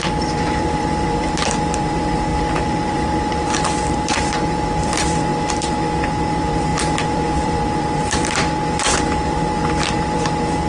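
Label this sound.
touchscreen typing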